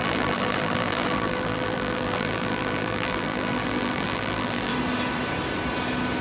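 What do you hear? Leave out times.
Horizontal hydraulic baler running.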